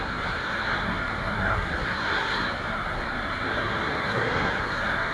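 Steady rushing of surf and wind in a sea-cliff gully, with a single sharp metallic click near the end as a karabiner gate snaps shut on the rope.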